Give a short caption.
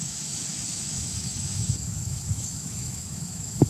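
A steady, high-pitched insect buzz, which the walker traces to a group of loud bees that are not honeybees, over a low, uneven rumble.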